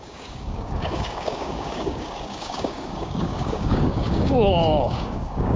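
Wind buffeting the microphone, getting louder about halfway through, with one short shout from a man near the end.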